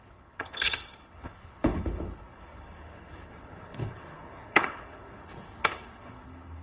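Handling sounds on a countertop: about half a dozen separate sharp clicks and knocks as the grinders, their cords and tools are moved, the sharpest about four and a half and five and a half seconds in.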